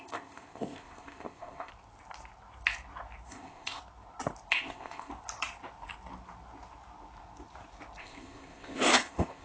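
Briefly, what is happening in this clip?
Two people eating fish, okra soup and pounded yam by hand, heard up close: steady chewing and wet mouth clicks, with a few louder smacks. A faint steady hum runs underneath.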